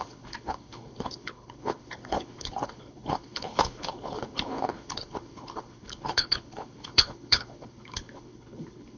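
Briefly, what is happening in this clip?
Close-up chewing of raw candlestick whelk meat: many small wet clicks and crunches.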